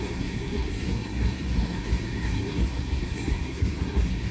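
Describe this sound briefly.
Freight train's tank cars rolling past on steel wheels: a steady rumble and rattle of wheels on rail, with scattered clicks and clacks.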